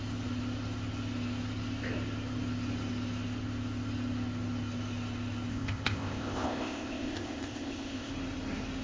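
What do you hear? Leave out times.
Chrysler 300C engine idling steadily.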